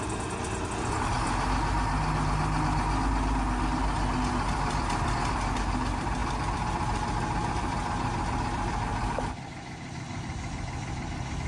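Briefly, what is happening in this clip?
Heavy engine idling steadily.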